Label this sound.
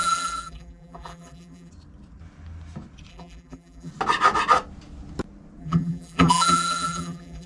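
chime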